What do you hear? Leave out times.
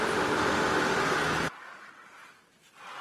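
A few wooden knocks and thumps as a log is handled.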